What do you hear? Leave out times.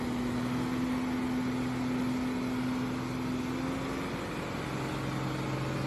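Hino J08C inline-six diesel engine of a 1996 Hino Ranger water tank truck running.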